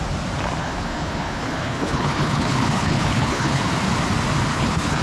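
Mountain creek rushing over rocks in small cascades, a steady rush of water that grows slightly louder toward the end, with one sharp knock right at the start.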